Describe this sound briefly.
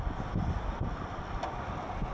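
Wind buffeting the microphone of a Garmin VIRB action camera filming from a moving vehicle, with road noise underneath.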